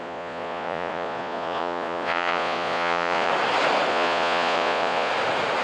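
Surf washing in under a strong wind blowing on the microphone. The noise jumps suddenly louder about two seconds in and stays up.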